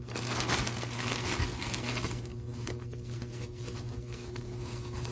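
Plastic courier pouch and bubble wrap crinkling and rustling as a wrapped box is pulled out by hand, loudest in the first two seconds, then softer.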